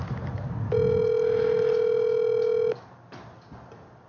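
Ringback tone of an outgoing phone call, heard over a phone's speaker: one steady ring lasting about two seconds, starting about a second in, while the call goes unanswered.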